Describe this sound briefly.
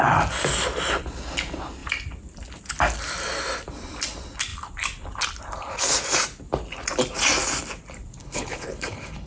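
A person eating Korean fire noodles: slurping and wet chewing in a dense run of short smacks and bursts.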